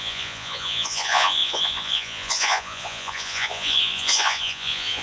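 Perforated metal ladle mixing raw duck meat with wet spice paste and mustard oil in a steel bowl: wet squelching with a few short scrapes and knocks against the bowl.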